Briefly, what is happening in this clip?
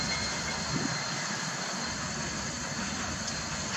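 Diesel locomotives hauling an empty coal train running along the track.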